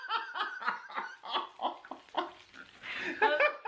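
A small group laughing together in quick, even pulses of about five a second, the laughter growing louder and higher in the last second.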